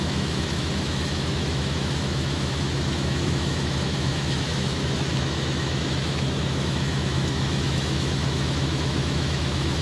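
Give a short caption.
An engine or motor running steadily: an even, low drone with a fast regular pulse, over a constant hiss.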